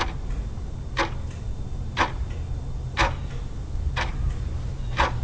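A clock ticking steadily once a second, each sharp tick followed by a fainter one, over a low steady hum.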